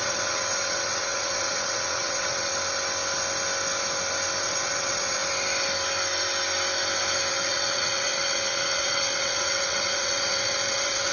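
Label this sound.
car engine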